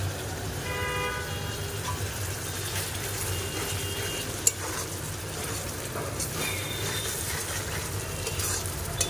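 Spice masala with chilli powder frying in oil in a metal wok, stirred and scraped with a spatula: a steady sizzle with stirring scrapes and one sharp tap about four and a half seconds in. The masala is being fried down in oil before any water is added.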